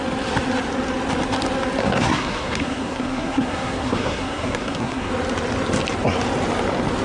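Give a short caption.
Honeybees buzzing steadily around a frame lifted from a nuc box.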